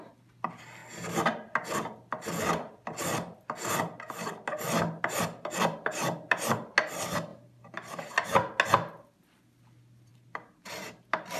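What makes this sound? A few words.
hand plane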